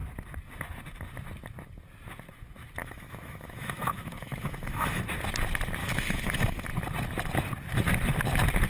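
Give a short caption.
Mountain bike riding down a rocky dirt trail, its tyres rolling over dirt and rock and the bike rattling over bumps.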